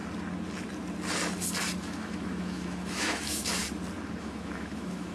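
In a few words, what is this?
sponge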